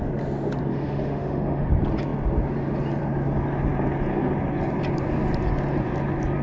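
Motorboat engine running steadily nearby, a low, even drone, with a few faint knocks about one and a half seconds in.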